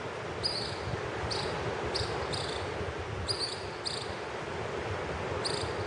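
Steady wash of small waves breaking on a sandy beach, with some wind on the microphone. Short, high chirps come singly or in pairs every second or so.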